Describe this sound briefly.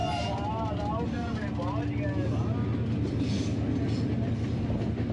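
Diesel locomotive horn sounding a series of single-note blasts, mostly short.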